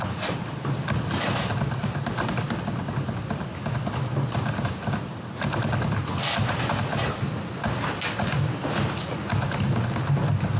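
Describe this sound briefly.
Irregular clicks and taps of a computer keyboard and mouse as slides are paged through, a few louder clicks standing out, over a low background hum.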